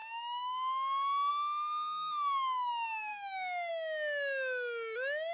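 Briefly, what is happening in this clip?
Police siren wailing.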